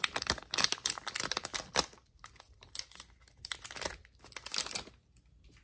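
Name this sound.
card pack wrapper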